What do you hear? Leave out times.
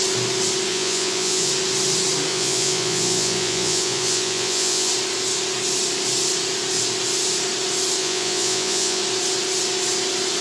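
Gravity-feed air spray gun hissing steadily as compressed air atomizes the finish, over a steady low hum.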